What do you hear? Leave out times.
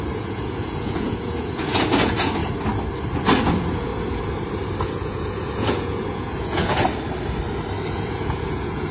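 Hydraulic excavator's diesel engine running steadily as the machine works through brush.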